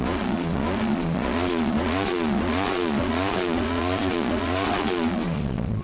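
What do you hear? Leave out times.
2014 Honda VFR800F's V4 engine through a GPR slip-on silencer in racing set-up, revved in quick repeated blips while standing.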